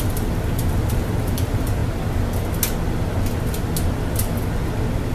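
Fingertip presses clicking on an electric oven's keypad as the oven temperature is set, small irregular clicks with the loudest just before the three-second mark, over a steady low hum.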